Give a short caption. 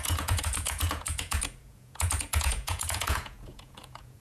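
Fast typing on a Keychron K8 mechanical keyboard fitted with Keychron optical blue clicky switches.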